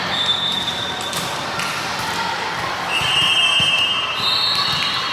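Busy sports-hall noise: volleyballs bouncing and being hit on the court, with scattered voices. Several high, steady squeaks of about a second each sound over it, two of them close together in the second half.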